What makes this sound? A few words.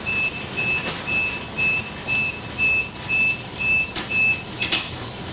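medical monitor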